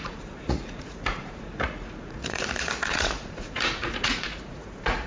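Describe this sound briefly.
A deck of tarot cards being shuffled by hand. It comes in bursts of rapid card flicks.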